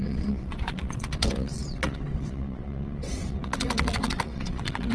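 Typing a search query on a computer keyboard: quick runs of key clicks, with a sparser pause in the middle.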